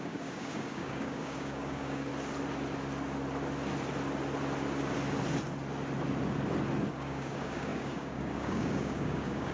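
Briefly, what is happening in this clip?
Wind buffeting the microphone and water rushing past a boat's hull, over a boat engine's steady hum at a constant pitch.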